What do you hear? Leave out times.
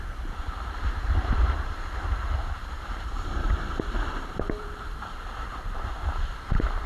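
A snowboard sliding downhill: the board's edge hissing and scraping over the snow, with wind rumbling on the microphone.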